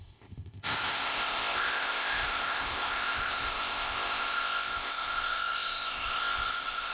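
A circular saw starts about a second in and cuts through a wooden board. The sound is a loud, steady whine over the noise of the blade in the wood.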